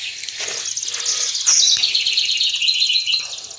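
Wild birds chirping and trilling in quick high-pitched runs, busiest in the middle, with a few soft knocks.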